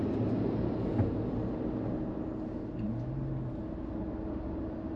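Steady vehicle engine and road drone inside a Mahindra Thar's cabin as it creeps along in a traffic jam, with a constant low hum.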